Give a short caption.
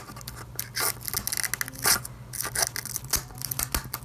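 A blown small loudspeaker being pried and torn apart by hand to get at its voice coil.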